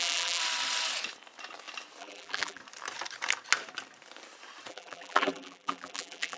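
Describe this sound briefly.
Metal parts of an antique sandwich toaster clicking and clanking as they are unscrewed and handled.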